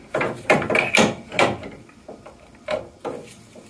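Pipe grips clicking and knocking against the boiler's pipework as they are set onto a compression nut: a quick run of about five sharp clicks in the first two seconds, then a few fainter knocks.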